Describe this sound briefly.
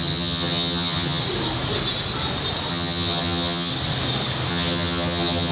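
Steady chorus of summer cicadas: an even high-pitched buzz with a faster pulsing shimmer above it, over a low steady hum. A few scattered knocks come through it.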